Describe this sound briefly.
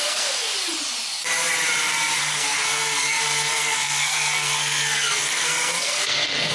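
Angle grinder with an abrasive cut-off disc cutting through the steel of an old cleaver blade: a loud, steady hiss over the motor's whine.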